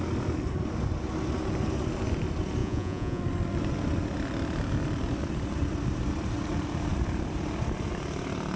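Dirt motorcycle running under way, its engine partly buried in heavy wind rumble on the microphone. A voice comes in near the end.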